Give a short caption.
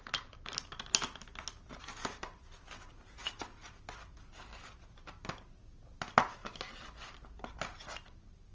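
Sticks of chalk clicking and clinking against one another as they are picked up and laid down on each other. Irregular sharp taps come between short stretches of scraping where chalk slides over chalk.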